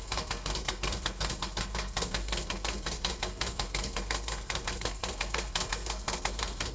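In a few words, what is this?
motorcycle engine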